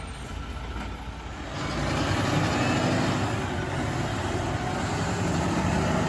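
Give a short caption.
Kenworth W903L2 Aerocab semi truck with a tanker trailer driving past.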